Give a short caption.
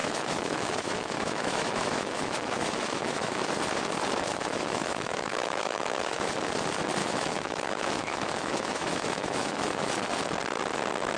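Street go-kart's small engine and road noise heard from on board the kart while driving, a steady, dense crackling rattle.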